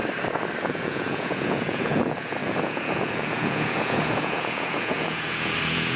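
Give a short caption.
Bombardier Global 5000 business jet taxiing, its twin rear-mounted Rolls-Royce BR710 turbofans running at low thrust: a steady hiss and whine.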